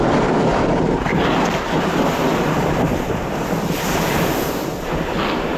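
Snowboard sliding and carving over snow at speed, a steady rushing hiss, with wind rushing over the camera microphone.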